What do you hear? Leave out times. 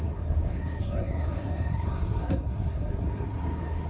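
Passenger train running, heard from inside its toilet cubicle.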